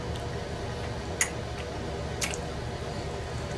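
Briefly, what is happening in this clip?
Close-up mouth sounds of a person eating a sauced chicken wing: a few short, sharp wet smacks of lips and mouth.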